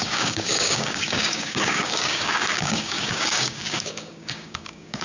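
Linguine in tomato sauce being stirred in a plastic container with a utensil: wet squishing and scraping with small clicks against the container's sides. It goes on steadily for about four seconds, then thins out to a few scattered clicks.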